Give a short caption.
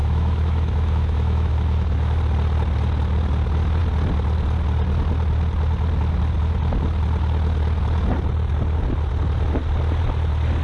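Light aircraft engine running steadily at idle, close to the microphone.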